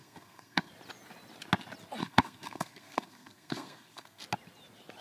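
A basketball bouncing on an asphalt driveway during a one-on-one game, a series of sharp irregular bounces about half a second to a second apart, mixed with sneakers scuffing on the pavement.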